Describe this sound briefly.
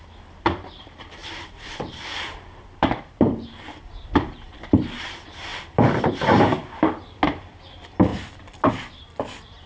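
Sawn wooden boards being handled on a stack: irregular knocks of wood on wood, with rubbing and scraping between them.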